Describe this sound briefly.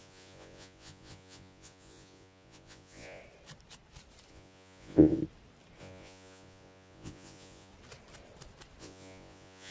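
Small knife scraping and trimming a freshly picked chanterelle's stem, with rubber-gloved hands rustling in moss and grass, in many small scratches and clicks.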